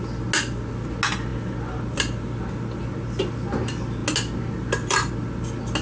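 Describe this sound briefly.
Metal tongs clinking against a frying pan and a glass baking dish as browned meatballs are picked up and set down.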